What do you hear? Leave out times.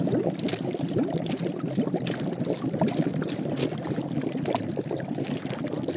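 A steady sound of pouring or running water with a fine crackle, the background track of a subliminal recording.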